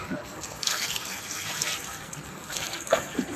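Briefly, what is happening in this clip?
Small sea waves lapping and sloshing against shoreline rocks, with a few sharper splashes scattered through.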